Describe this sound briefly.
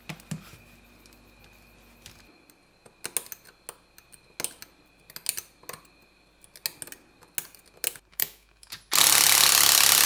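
Small clicks and taps of metal parts and tools being handled.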